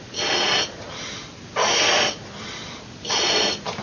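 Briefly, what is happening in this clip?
A person blowing up a punchball balloon by mouth: a hard breath in.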